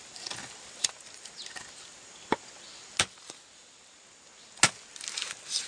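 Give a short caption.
Machete chopping into a wooden branch.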